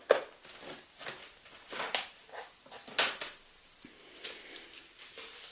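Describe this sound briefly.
Scattered light knocks, clicks and rustling of someone rummaging through craft supplies while searching for something.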